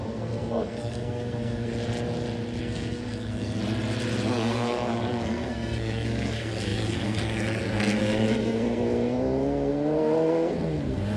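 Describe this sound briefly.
Volkswagen-engined tubular off-road buggies racing, more than one engine heard at once, each revving up in pitch and dropping back again and again as the drivers shift and lift.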